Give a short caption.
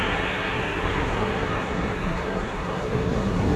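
Sea waves breaking against rocks along a beach.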